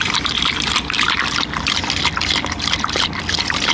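A dog lapping water from a small hand-held bowl: a quick, irregular run of wet laps and splashes.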